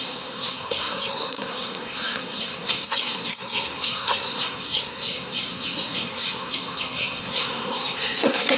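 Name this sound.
insects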